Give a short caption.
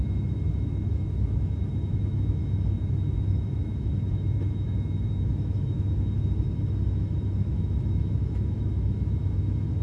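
ATR 72-600 turboprop engines and propellers heard from inside the cabin beside the propeller: a steady low drone with a faint high whine over it, unchanging throughout.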